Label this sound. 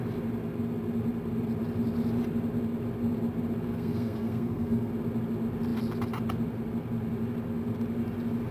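hum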